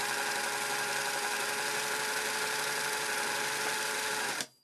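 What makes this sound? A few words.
sewing machine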